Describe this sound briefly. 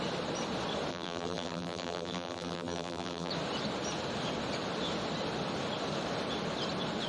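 Waterfall pouring over rocks in a steady rush, with small birds chirping over it again and again.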